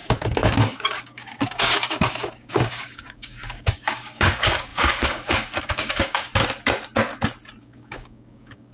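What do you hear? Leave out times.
Plastic VHS cassettes and clamshell cases being handled and set down.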